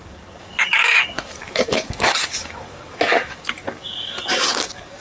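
Clinks and knocks of metal kitchen utensils against a metal cooking pan: a string of short sharp strikes, one ringing briefly, and a short scrape near the end.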